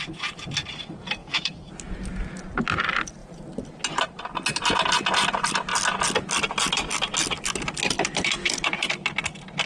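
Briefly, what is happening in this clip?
Hand socket ratchet clicking in quick runs with short pauses, backing out the carburetor mounting bolts on a two-stroke outboard motor.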